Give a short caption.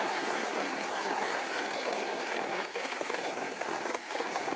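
Reciprocating saw cutting through the thin sheet metal of a Volkswagen's roof, running steadily.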